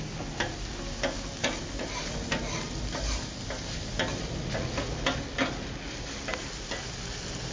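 Ground beef and onions sizzling on a Blackstone steel flat-top griddle while two metal spatulas chop and scrape through them, with frequent, irregular sharp clacks of metal on the steel cooktop.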